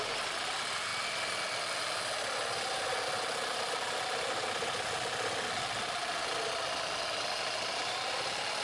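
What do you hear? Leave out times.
Electric jigsaw cutting through the steel casing of an oil filter: a steady, rattling motor-and-blade noise whose pitch wavers as the blade bites.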